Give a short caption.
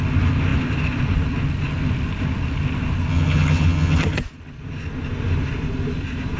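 Wind buffeting an action camera's microphone, a steady low rumble, mixed with the noise of a fat bike rolling over sand.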